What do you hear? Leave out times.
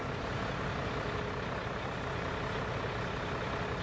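Fire engine's engine running steadily at idle, a constant low rumble with a steady hum over it.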